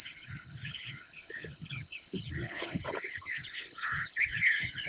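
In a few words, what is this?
parrot wings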